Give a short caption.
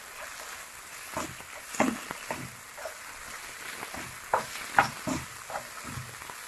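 Turkey breast and onion filling frying in a frying pan while a spatula stirs it, with a steady sizzle under many irregular knocks and scrapes of the spatula against the pan.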